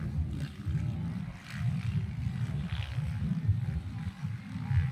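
Low, uneven rumble of enduro dirt bike engines running on the track at a distance.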